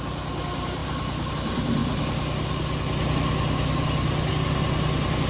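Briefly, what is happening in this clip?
Homemade engine-driven bandsaw mill running steadily as its band blade rips a mahogany plank lengthwise, a constant engine drone under the hiss of the cut.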